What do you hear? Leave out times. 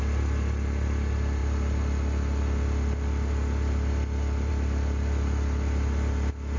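Engine of a Yamaha Rhino side-by-side, a single-cylinder four-stroke, running while the vehicle drives through snow.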